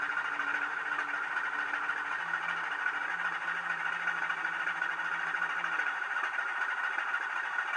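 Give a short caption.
Diesel engine sound from a LokSound 5 DCC sound decoder in a Heljan model of the North British diesel 10800, played through its small speaker.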